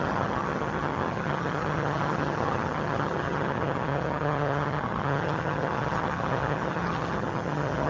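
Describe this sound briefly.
Steady street traffic noise, with a motor vehicle's engine running close by.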